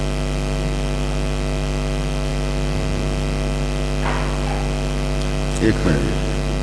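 Steady electrical mains hum from the microphone's sound system, a buzz with many overtones. A brief faint voice-like sound comes about five and a half seconds in.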